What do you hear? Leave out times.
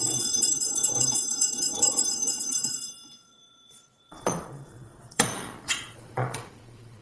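Stromberg-Carlson Model 112 magneto wall telephone rung by its hand crank.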